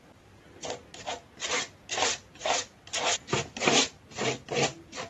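Palette knife scraping acrylic paint across paper in a quick run of short strokes, about two a second, starting about half a second in.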